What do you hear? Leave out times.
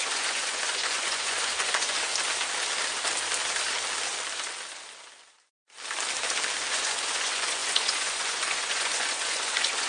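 Hard rain falling steadily, a dense even hiss with scattered fine droplet ticks.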